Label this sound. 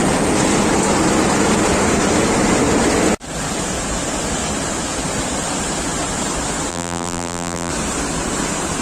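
river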